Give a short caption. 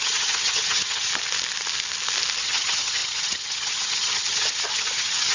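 Thick slices of pork frying in hot oil in a steel pan on a canister gas stove.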